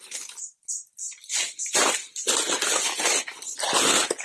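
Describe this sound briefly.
Fresh banana leaves rustling and tearing as they are handled and cut from the plant with a knife.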